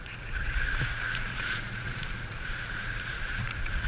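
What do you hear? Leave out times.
Mountain bike rolling fast down a gravel track, heard from a helmet-mounted camera: wind on the microphone, tyre rumble and scattered gravel clicks.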